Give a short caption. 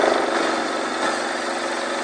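An engine running steadily at idle.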